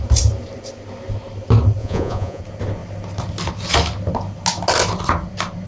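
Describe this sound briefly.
Thin clear plastic deli tubs and lids being handled: irregular clicks, crackles and crinkles of plastic.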